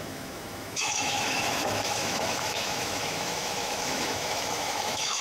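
Onion pakora (piyaji) batter dropped into hot oil, setting off a faint, steady sizzle about half a second in; the sizzle grows louder near the end.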